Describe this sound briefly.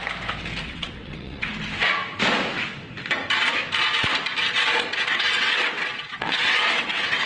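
A metal hand tool scraping and dragging through broken concrete rubble and gravel on a concrete floor, with the debris crunching and clinking.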